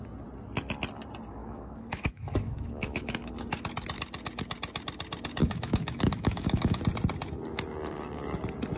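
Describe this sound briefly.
Blank gunfire from a mock ground battle: scattered single shots.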